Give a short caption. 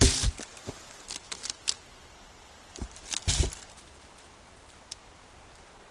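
Scattered snaps and cracks of dry twigs and brush as a person moves and handles branches in forest undergrowth.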